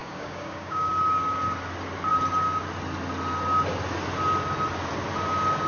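A Caterpillar 6015B hydraulic mining excavator's diesel engine runs steadily while its motion warning alarm beeps about once a second, six single-pitched beeps starting a second or so in.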